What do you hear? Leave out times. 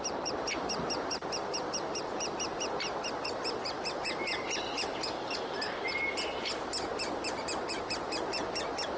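Great spotted woodpecker nestlings begging at the nest hole.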